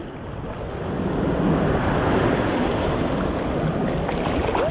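Sea surf washing onto a sandy beach, a steady rush that builds over the first couple of seconds.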